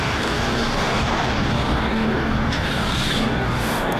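A 2009 Mini Cooper S John Cooper Works' turbocharged 1.6-litre four-cylinder engine idling steadily.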